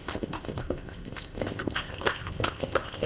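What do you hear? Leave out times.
French bulldog biting and chewing raw green vegetables: a steady run of crisp crunches and wet mouth smacks.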